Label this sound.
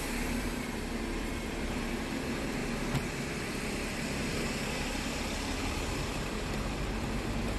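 train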